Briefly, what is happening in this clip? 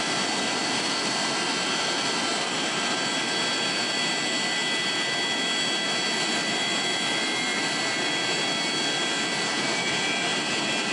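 Boeing 737-200's Pratt & Whitney JT8D turbofan engines running on the ground.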